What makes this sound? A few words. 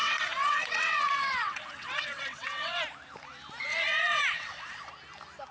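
shouting crowd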